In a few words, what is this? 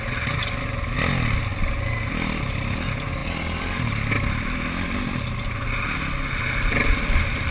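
motorcycle engine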